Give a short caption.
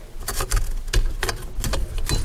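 Coax TV antenna cable being pulled out through its hole in a caravan's roof-mounted antenna mast: many small clicks and ticks.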